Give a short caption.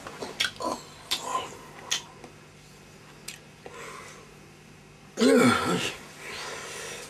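Bedding rustling with small knocks as a man shifts under a blanket.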